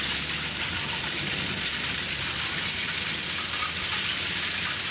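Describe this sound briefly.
A scrap-metal shredder grinds scrap in its feed chute, a dense, loud clatter with a heavy low end.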